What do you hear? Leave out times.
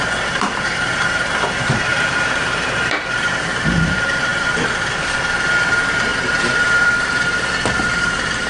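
Steady hum of kitchen machinery with a constant high whine, with scattered light clicks and knocks as a steel mixing bowl and utensils are handled.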